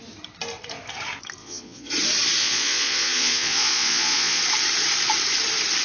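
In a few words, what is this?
frying oil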